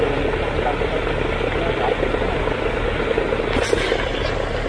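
Steady mechanical drone of a pond aerator's motor churning the water, with a brief scuffing noise about four seconds in.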